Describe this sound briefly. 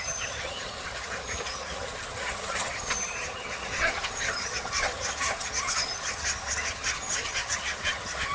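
Birds calling: scattered short high chirps.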